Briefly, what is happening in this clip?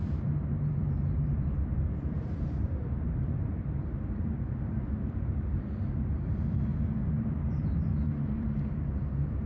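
Steady low rumble of distant street traffic, with a faint hum rising and fading in the background.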